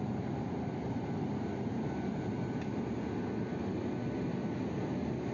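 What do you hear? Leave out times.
Express train rolling past the platform with a steady rumble and wheel clatter.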